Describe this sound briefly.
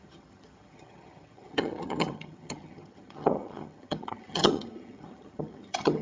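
Irregular clinks, knocks and rubbing as an aluminum block and wooden packing strips are fitted into a small bench vise and clamped, some knocks with a short metallic ring.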